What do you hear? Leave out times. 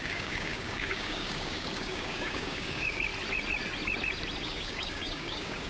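Wild birds chirping and calling over a steady wash of lapping water.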